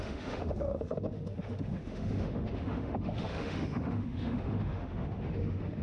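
Wind buffeting the microphone on a small sailboat under way, a loud steady rumble, with a few short splashes of water.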